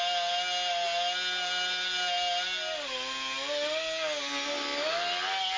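Air-powered cut-off wheel cutting sheet metal: a high whine over a hiss, steady at first, then dropping and wavering in pitch as the wheel bears into the cut about two and a half seconds in. The pitch climbs back near the end, and the wheel winds down as it stops.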